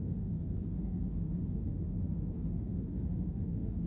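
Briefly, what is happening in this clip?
Airbus A320neo cabin noise heard from a window seat during the takeoff run: a loud, steady low rumble of the engines and runway.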